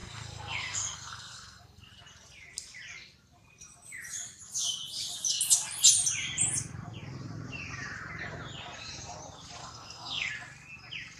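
Birds chirping in the trees: a run of short, high calls, many of them falling in pitch, busiest around the middle.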